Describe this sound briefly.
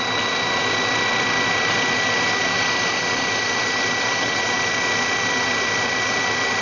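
Centerless grinder running and grinding metal workpieces, with a steady hiss and a few light clicks.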